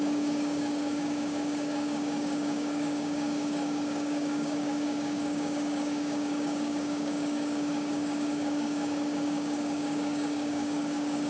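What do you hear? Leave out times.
Laser engraver running as it etches text into cardboard: a steady mechanical hum with one strong, constant tone.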